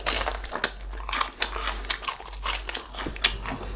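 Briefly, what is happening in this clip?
Close-up eating of crispy deep-fried pork knuckle: many irregular sharp crunches as the crackling skin is bitten, with chewing between. A steady low hum sits underneath.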